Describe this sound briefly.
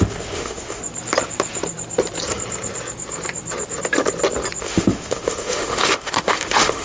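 Hands opening a cardboard retail box and handling its plastic tray: irregular clicks, taps and crinkling of cardboard and plastic.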